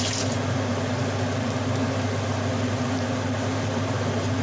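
Onion and white wine sizzling in a frying pan as the wine cooks off its alcohol: a steady hiss, louder briefly at the start, over a constant low hum.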